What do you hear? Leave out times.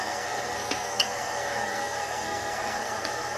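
A few light scrapes of a spoon on the steel bowl.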